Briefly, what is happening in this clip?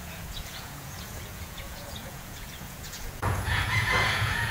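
A rooster crowing in the distance.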